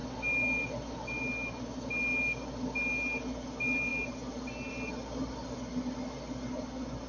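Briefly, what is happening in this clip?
Mini excavator's diesel engine running steadily.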